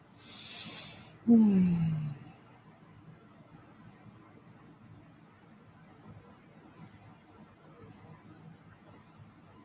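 A woman's breathy hiss, then about a second and a half in a loud voiced sigh that falls in pitch.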